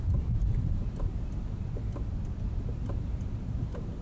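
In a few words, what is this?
background noise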